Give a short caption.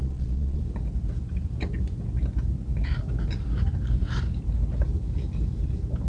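A person chewing a bite of a footlong chili cheese coney.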